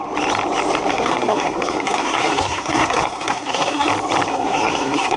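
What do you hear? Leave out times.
A small vehicle driving on pavement: the steady whir and rattle of its motor and drivetrain, with high whines that rise in pitch several times as it speeds up.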